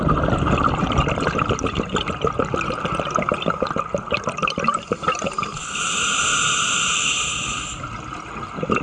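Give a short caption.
Scuba regulator breathing underwater.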